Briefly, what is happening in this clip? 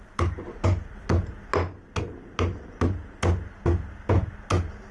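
A stone pestle pounding pieces of slate pencil in a stone mortar, crushing them to powder.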